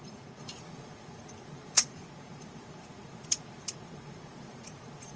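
Small side cutters snipping the wire leads at the base of a CRT electron gun: one sharp snip about two seconds in, then two smaller clicks about a second and a half later.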